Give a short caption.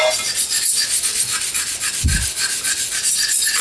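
Metal parts clinking and clattering as they are set down.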